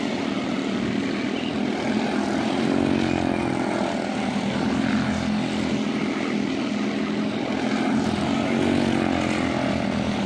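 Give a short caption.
Junior Honda quarter midget race cars with small single-cylinder Honda engines running flat out in a heat race.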